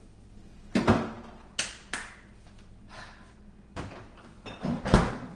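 Refrigerator door being opened and things handled inside it: a series of about six sharp knocks and clunks, the loudest thud near the end.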